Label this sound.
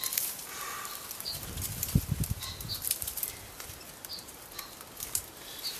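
rustling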